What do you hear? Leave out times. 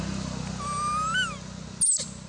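Long-tailed macaques calling: short wavering squeaks and coos scattered irregularly, with a few very brief sharp high chirps as the loudest sounds.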